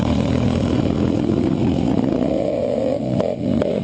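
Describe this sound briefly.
Several ATV quad-bike engines running and revving as the quads ride past one after another, their pitches rising and falling and overlapping.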